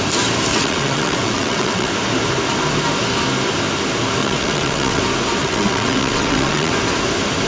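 Steady mechanical hum and hiss of room noise, like a fan or air-conditioning unit running, with a brief soft hiss under half a second in.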